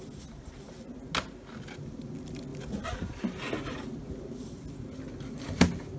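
The roof of a wooden beehive being lifted off and handled: light knocks and scrapes of wood and metal, then one sharp knock about five seconds in.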